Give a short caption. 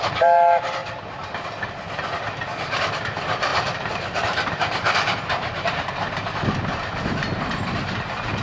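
LNER A4 Pacific steam locomotive 4464 Bittern, a three-cylinder engine, passes with a passenger train, its exhaust beating rapidly.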